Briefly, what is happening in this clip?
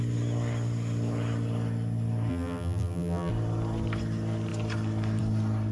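A motor engine running steadily, a low hum with overtones that holds its pitch, with a few sharp clicks over it.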